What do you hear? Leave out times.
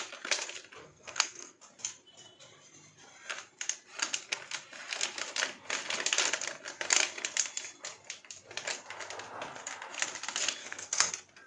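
Scissors snipping through a plastic-foil snack packet, with the packet crinkling as it is handled: a run of sharp clicks and rustles.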